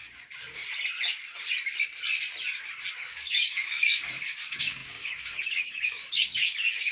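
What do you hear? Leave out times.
A flock of zebra finches calling all together, a dense unbroken chatter of many short overlapping high calls.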